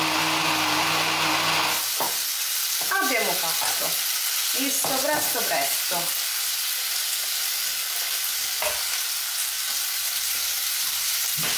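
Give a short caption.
Electric blender motor running steadily, blending artichoke stems with broth.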